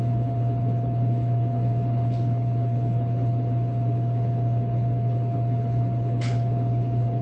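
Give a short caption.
Steady mechanical hum of commercial kitchen equipment: a low drone with a faint steady whine above it. A few faint ticks sound through it.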